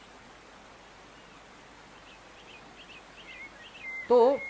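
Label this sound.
bird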